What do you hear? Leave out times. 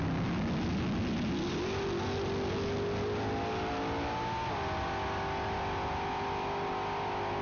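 A drag-racing car's engine running loud and rough.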